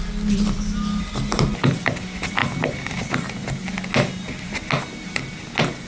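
Small sharp metal clicks, a dozen or so at uneven intervals, from a hand socket driver with a hex bit turning a threaded fitting into a wooden block. A faint low hum fades out about a second in.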